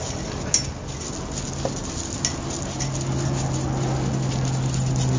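Puppies' paws scrabbling and crunching on gravel, with scattered small clicks and taps and one sharper click a little under a second in. A steady low hum runs underneath and grows louder from about three seconds in.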